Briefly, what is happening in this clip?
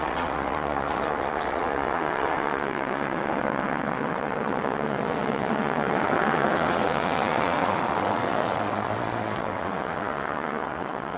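Twin-engine jet airliner climbing away after take-off at high thrust.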